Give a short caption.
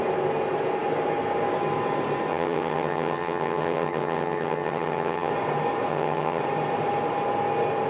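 Metal lathe taking a continuous turning cut on a steel crane axle shaft: steady gear whine from the machine under the scraping hiss of the tool in the steel.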